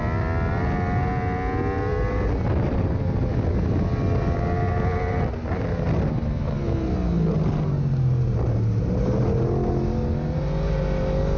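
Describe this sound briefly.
Yamaha R1 race bike's crossplane inline-four engine at racing speed: revs climb hard under acceleration, dip briefly at upshifts and fall away on braking and downshifts into corners, several times over.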